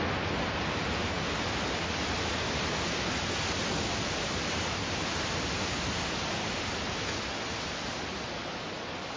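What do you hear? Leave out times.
Whitewater river rapids.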